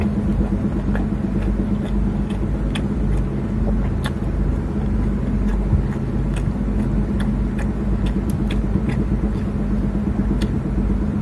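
Eating by hand: irregular small clicks and smacks of chewing and of fingers picking rice off a plastic plate, over a steady low hum.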